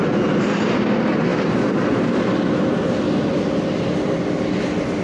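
Ezh3 (Em-508T) Moscow metro train pulling away into the tunnel. Its running noise and a steady hum in the station slowly fade.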